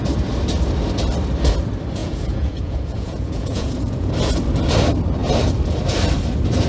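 Surf on a shingle beach under a steady low rumble, with a scatter of short crunches of shingle, thickest about four to six seconds in, as the angler steps through a cast.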